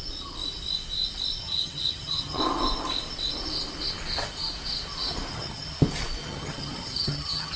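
Crickets chirping in a quick, even run of about four chirps a second over a steady high insect trill. A brief rustle comes about two and a half seconds in, and there are two soft knocks near the end.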